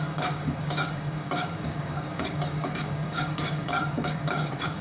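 White sesame seeds being dry-roasted in a kadai and stirred with a metal slotted spoon: scraping and tapping of the spoon on the pan mixed with irregular crackling clicks of the seeds popping in the heat. A steady low hum runs underneath.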